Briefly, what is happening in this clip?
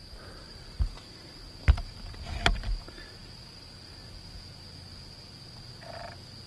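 A steady, thin, high-pitched night insect chorus runs on without a break. A few sharp knocks stand out over it.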